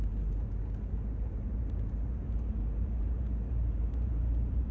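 Car cabin noise while driving on a snow-covered road: a steady low rumble of tyres and engine, growing slightly louder about three and a half seconds in.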